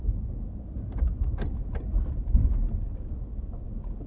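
Van driving on a rough paved road: a steady low road-and-engine rumble with a few sharp knocks and rattles from bumps, about one to two seconds in.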